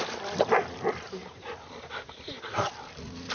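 A dog giving several short cries while being lowered into water, with a wash of splashing water at the start.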